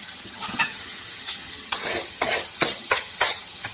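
Chopped chicken, peppers and onions sizzling in a hot skillet with a steady hiss, while a utensil stirs them in. From about a second in, a run of sharp clacks and scrapes against the pan.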